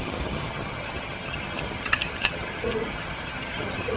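A few small clicks from an electrical cable connector being handled and wired by hand, about two seconds in, over a steady background hiss.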